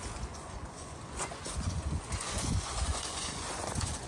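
Footsteps over dry, matted grass: a few soft low thuds in the second half, with a couple of sharper clicks.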